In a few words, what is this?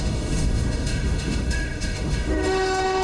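train horn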